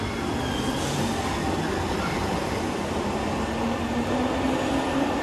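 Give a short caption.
Glasgow Subway train pulling out of an underground platform: wheels running on the rails, with a low motor whine that rises in pitch as it gathers speed.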